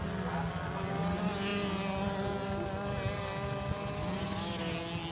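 Small 50cc minibike engines running steadily during a flat-track race, their pitch holding nearly level with slight wavers.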